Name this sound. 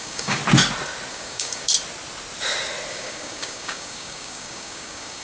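spray bottle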